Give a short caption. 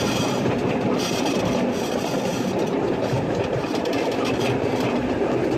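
Miniature railroad train running, heard from a passenger car: a steady rumble of the wheels on the track with irregular clicks and clacks over the rail joints.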